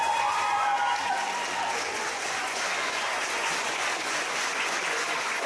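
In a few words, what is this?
applause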